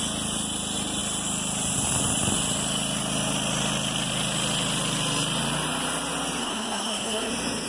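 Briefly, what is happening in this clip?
Wood-Mizer LT35 portable band sawmill running steadily while working a 30-inch pine log.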